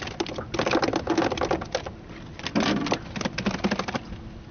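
Water splashing in quick, irregular spatters, in two spells that ease off about four seconds in.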